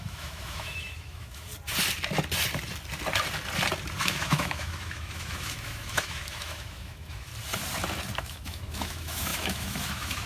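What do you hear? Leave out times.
Hands scraping and patting loose soil and handling a plastic sheet, rustling with scattered clicks and knocks over a low steady hum.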